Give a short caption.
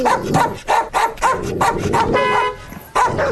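A dog barking aggressively, many short barks in quick succession.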